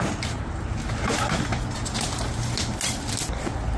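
Footsteps on a plastic garden chair and then on dry dead branches. A heavy step lands on the chair at the start, then about six sharp cracks and snaps follow as twigs break underfoot.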